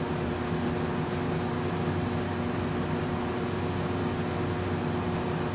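Steady low mechanical hum with a constant hiss, room tone with no distinct event. A few faint, short high chirps come about three and a half seconds in, the last one longer and rising.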